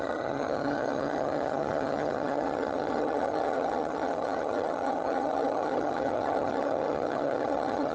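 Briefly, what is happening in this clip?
Garden-scale model train running along its track, heard from on board.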